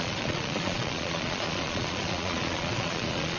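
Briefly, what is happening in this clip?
Muddy debris-flow water rushing and cascading over a roadside wall onto a flooded road.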